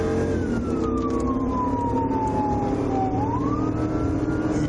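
Police siren on a slow wail: its pitch falls over about three seconds, then climbs again near the end. It sits over the steady engine and road noise of a patrol car in pursuit.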